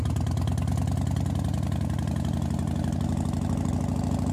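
Motorcycle engine running steadily while the bike rides along.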